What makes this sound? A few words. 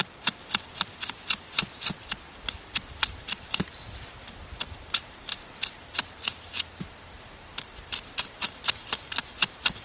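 knife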